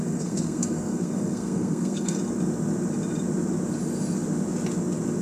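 A few light clinks and taps of a dinner plate and cutlery being handled, over a steady low background hum.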